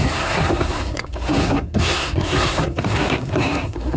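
Cardboard toy boxes being shifted and slid on a store shelf and a plastic-bagged action figure pulled out from behind them: rustling with several short knocks, the sharpest about two seconds in.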